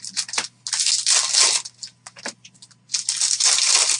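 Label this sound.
card pack wrapper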